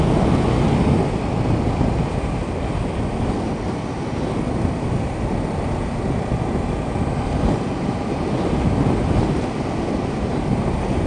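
Steady wind rush and low rumble on a motorcycle-mounted action camera's microphone as a Honda CB500X rides along at road speed, with the bike's running mixed into the noise.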